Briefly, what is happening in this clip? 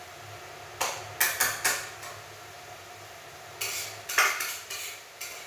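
Pots, dishes and cutlery clinking and knocking as they are handled at a kitchen counter: scattered short clatters in several bunches, over a steady low hum.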